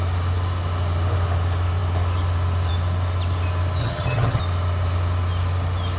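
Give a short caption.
Steady low drone of heavy diesel machinery running in a railway construction yard.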